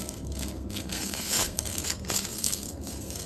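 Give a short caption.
Plastic raffia tape (suzuran polyethylene packing tape) crinkling and rustling as it is pulled through crocheted stitches with a tapestry needle to sew the bag handle's edges together. The noise is faint and irregular.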